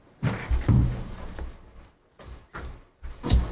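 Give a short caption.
Hard plastic trading-card holders clacking as they are set down and squared into stacks.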